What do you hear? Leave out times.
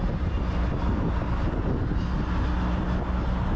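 Car driving along a street, heard from inside the cabin.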